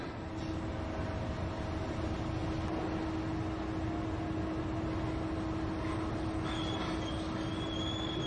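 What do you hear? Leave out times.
Heavy mining machinery at work: an electric rope shovel loading rock into a giant dump truck. A steady mechanical drone with a held whining tone runs throughout, with short metallic squeals and a few clanks.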